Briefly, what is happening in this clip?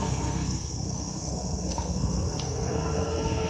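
Insect chorus in grassland: a steady, even high-pitched drone.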